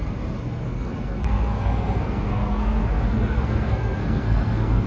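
City street traffic: a steady engine rumble that grows louder toward the end as a vehicle passes, with a faint whine that rises and falls. A single sharp click about one and a half seconds in.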